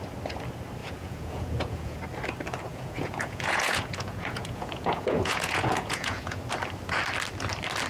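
Funko Mystery Mini box and its foil blind bag being handled: scattered light crinkling, with one louder crinkle about three and a half seconds in as the bag comes out of the box, then a run of foil crackles.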